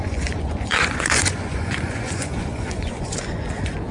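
A brief crackling crunch about a second in, over a faint steady background hiss.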